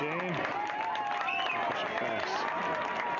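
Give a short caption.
Stadium crowd cheering, yelling and clapping as a 4x400 m relay race finishes, with one man's voice close by shouting in several bursts.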